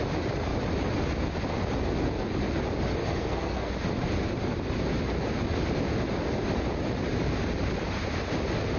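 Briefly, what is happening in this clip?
Torrential rain pouring down and splashing hard on the ground: a steady, dense rush of water that never lets up.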